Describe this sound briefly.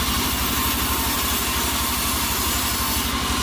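Band sawmill running with a steady low drone, its blade hissing as it rips albasia (sengon) boards. The hiss swells and eases in stretches as boards are fed through.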